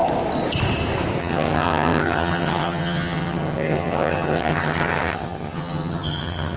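Sneakers squeaking on a hardwood gym floor, many short high squeaks as players cut and stop, with a basketball bouncing. Voices of players and spectators murmur and call underneath in a large, echoing gym.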